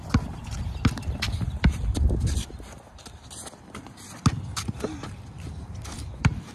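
A basketball bouncing on concrete as it is dribbled: three bounces about a second apart, then two more a couple of seconds apart, the loudest about four and a half seconds in.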